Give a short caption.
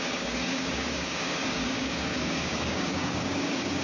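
Steady drone of running machinery, even in level throughout, with a low hum under a broad hiss.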